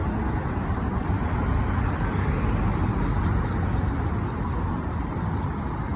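Steady city traffic noise: cars and vans running through a busy intersection, an even rumble without distinct events.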